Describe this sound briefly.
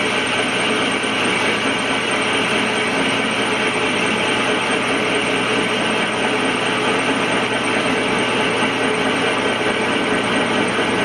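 Metal lathe running steadily while a single cutting tool takes a cut across the edge profile of a small live-steam locomotive wheel held in the chuck.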